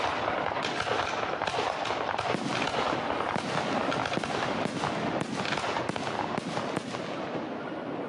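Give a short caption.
Aerial fireworks display: a fast, irregular series of sharp shell bursts and bangs over continuous crackling, with no let-up.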